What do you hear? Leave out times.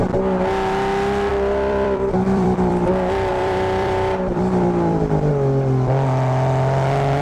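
Porsche Boxster with a tuned exhaust driven hard up a winding road, its engine note repeatedly climbing in pitch under acceleration and falling away as it slows.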